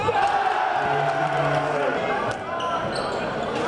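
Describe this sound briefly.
Live court sound of a basketball game in an echoing gym: the ball bouncing on the hardwood floor as sharp knocks, under indistinct voices and shouts.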